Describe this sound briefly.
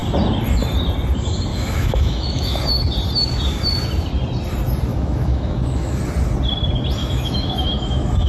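Outdoor ambience: scattered songbird chirps and calls over a steady low rumble of background noise.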